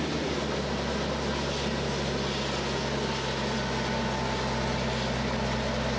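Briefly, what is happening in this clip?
A TYM compact tractor's diesel engine runs steadily under load while the land plane drags through gravel, with stones grinding and scraping under its blades.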